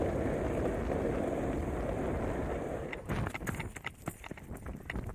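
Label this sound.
longboard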